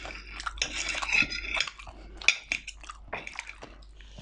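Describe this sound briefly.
Metal knife and fork scraping and clinking against a ceramic plate while cutting lasagna, with a few sharp clinks standing out, alongside close chewing sounds.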